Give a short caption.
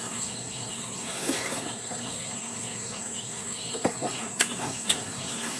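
Steady high-pitched insect drone, with faint repeating chirps, and occasional soft clicks and rustles of food being eaten by hand off a banana leaf.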